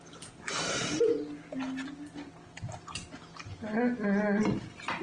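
Close-up chewing and mouth sounds, with scattered small wet clicks and a breathy burst about half a second in. A short stretch of voice comes about three and a half seconds in.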